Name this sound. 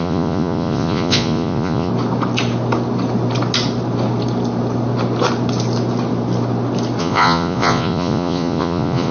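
fork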